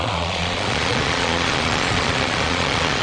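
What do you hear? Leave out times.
A steady, low vehicle engine drone under a constant wash of traffic-like noise.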